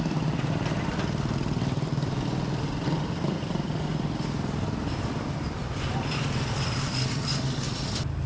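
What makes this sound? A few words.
motorcycle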